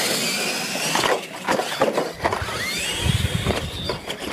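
Electric radio-controlled monster trucks racing on packed dirt, their motors whining and rising and falling in pitch as the throttle changes, with knocks and clatter from the trucks. A low rumble joins about three seconds in.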